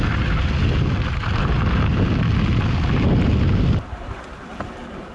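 Fat e-bike tyres rolling and crunching over gravel, with heavy wind rumble on the microphone. About three and a half seconds in this cuts off abruptly to a much quieter rolling noise on grass with a couple of light clicks.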